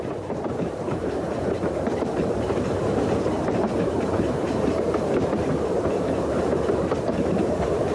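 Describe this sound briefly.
Narrow-gauge railway carriage running along the track.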